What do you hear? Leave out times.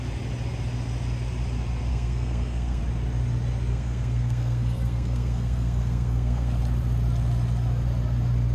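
Street traffic: a large motor vehicle's engine running steadily close by.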